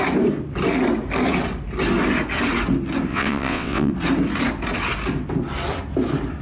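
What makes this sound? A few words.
hand plane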